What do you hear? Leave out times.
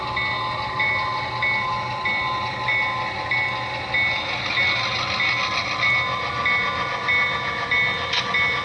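Sound-equipped HO scale diesel locomotives running, with a simulated diesel engine hum and a bell ringing in an even repeating pattern.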